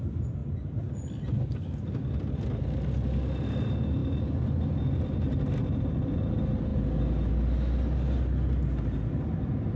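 Steady low rumble of a car's engine and tyres heard from inside the cabin while driving on a paved street, with a small knock about one and a half seconds in and the rumble deepening briefly near the end.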